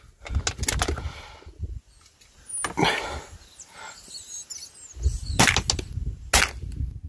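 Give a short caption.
Rifle shots: about a dozen sharp cracks at uneven intervals, some in quick clusters, with a low rumble between them.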